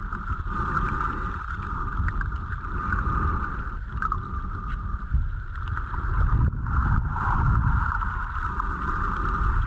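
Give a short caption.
Muffled underwater sound: a low rumble of moving water and surge that swells and fades irregularly, with a steady higher hiss over it.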